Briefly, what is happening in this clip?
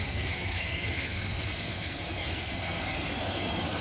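Freight train rolling past: steel wheels rumbling steadily on the rails.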